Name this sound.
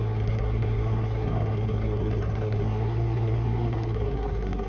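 outboard motor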